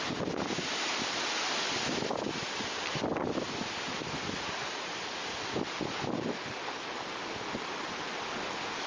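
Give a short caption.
Hurricane winds gusting hard through trees, a continuous roar of wind with rain, in repeated surges that buffet the microphone.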